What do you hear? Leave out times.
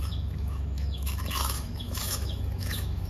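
Crispy fried cracker rings being snapped apart by hand and crunched while chewing: a run of sharp crackling snaps and crunches.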